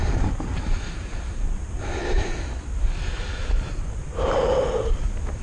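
A man's heavy, labored breathing close to a body-worn camera's microphone: he is out of breath. There are three deep breaths about two and a half seconds apart, the last the loudest, over a low wind rumble on the microphone.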